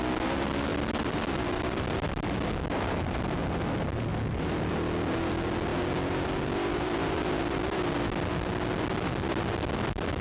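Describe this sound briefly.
Small dirt bike engine heard from on board, revving up and backing off again and again as the bike laps a flat track, with steady wind rush over the microphone.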